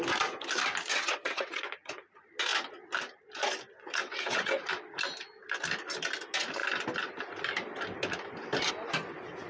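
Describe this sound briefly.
Computer cables and plastic connectors being unplugged and pulled out of a metal desktop PC case: scattered clicks, rattles and scrapes against the sheet-metal chassis, over a steady background hum.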